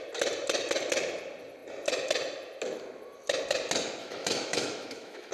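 Paintball markers firing in quick bursts of sharp pops, several shots within about a second at the start, then a pair, then a longer run of shots, each echoing in a large hall.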